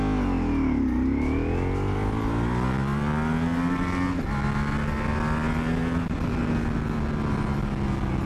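Ducati Multistrada V4 Pikes Peak's V4 engine heard from the rider's seat. The engine note dips and then climbs as the bike accelerates, drops sharply at an upshift into second gear about four seconds in, then holds steady and slowly eases off.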